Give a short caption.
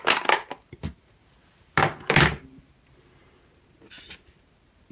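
Clicks and knocks of craft supplies being handled and set down on a work table: a quick run of light clicks early.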